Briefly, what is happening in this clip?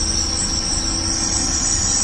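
Steady high-pitched insect trilling, like crickets, running on unbroken.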